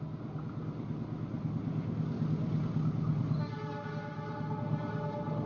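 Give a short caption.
Diesel-electric locomotive hauling a container freight train, its engine drone growing louder as it approaches.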